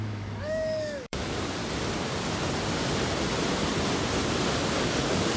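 Small waterfall: white water rushing over rocks in a loud, steady roar that starts abruptly about a second in. Just before it, a brief voice.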